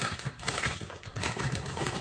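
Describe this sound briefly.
Plastic wrapping crinkling and moulded egg-carton-style pulp packaging rustling in hands as a fish-finder display is unwrapped, a dense run of crackles.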